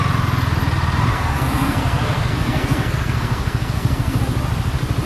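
Motorcycle engine running steadily at low revs, with an even pulsing beat and no change in speed.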